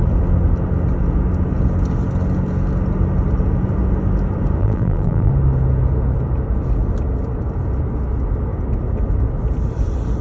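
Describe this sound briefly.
Car engine and road noise heard from inside the cabin while driving, a steady low rumble.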